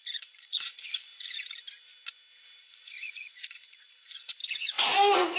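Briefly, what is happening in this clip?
Fast-forwarded kitchen clatter of a toddler handling a metal tin lid beside a bowl of flour, made thin and squeaky by the speed-up, with light clicks.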